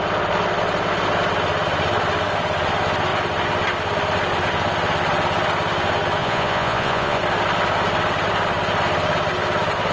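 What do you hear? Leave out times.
Snail and chicken-bone grinding machine running steadily: a constant machine drone as its screw auger forces snail and bone through the die plate.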